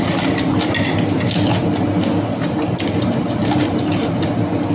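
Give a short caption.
Eating sounds as smoked fish is picked apart by hand over a ceramic plate and chewed: scattered small clicks and soft wet smacks.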